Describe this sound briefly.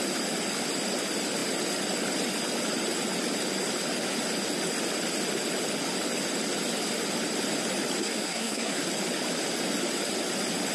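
Steady rushing of flowing stream water.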